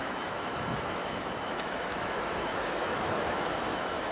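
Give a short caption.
Freightliner Class 66 diesel locomotive with its two-stroke EMD engine running as it slowly approaches, hauling a train of wagons.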